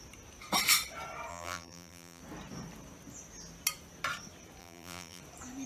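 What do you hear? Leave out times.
A spoon scraping and clinking against a metal rice pot and clay curry pots while food is served out, with a few sharp clinks.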